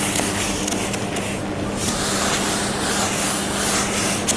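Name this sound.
whiteboard eraser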